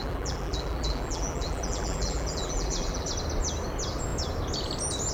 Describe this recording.
Des oiseaux et la mer entendu depuis l'autre versant de la presqu'île. Birds and the sea heard from the other side of the peninsula. April 2019.